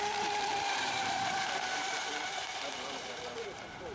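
A fast-electric RC rigger boat running flat out on the water, its motor and propeller giving a steady high whine over the hiss of spray. The whine is loudest about half a second in, then falls slightly in pitch and fades as the boat moves away.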